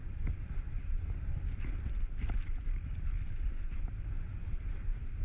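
Wind buffeting the microphone of a camera on a moving bicycle, a steady low rumble with a few faint clicks and rattles from the bike as it rolls over the paved path.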